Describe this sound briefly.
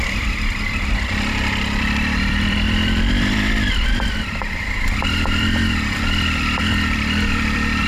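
Triumph Tiger 800 XC's three-cylinder engine running at low speed, revs rising and falling with the throttle. A few sharp knocks and rattles come from the bike jolting over the rough track.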